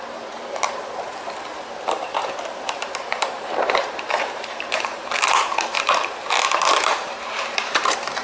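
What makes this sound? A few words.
plastic wrap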